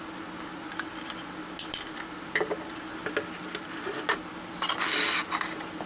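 Hard plastic camping lantern handled on a wooden table: a few sharp clicks and knocks about two and four seconds in, then a brief rustle, over a faint steady hum.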